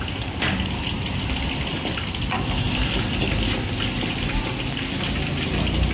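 Steady sizzling hiss of cooking at a street-food stall. Two short sharp clicks, about a second in and again past two seconds, come from foil and plastic soup packets being handled.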